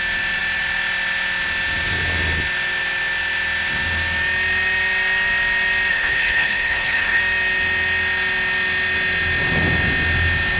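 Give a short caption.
Electric motor of a KDS 450Q radio-controlled model in flight, heard from the on-board camera's microphone.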